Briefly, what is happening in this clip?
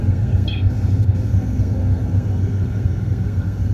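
Steady low rumble of a car driving, heard from inside the cabin.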